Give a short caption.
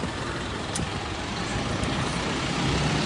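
Isuzu box truck driving slowly past on the street, a steady mix of engine rumble and tyre noise.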